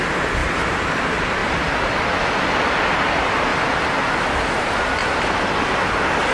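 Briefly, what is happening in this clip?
A Bombardier Q400's twin Pratt & Whitney PW150A turboprops running steadily at low power as the aircraft rolls slowly along the runway.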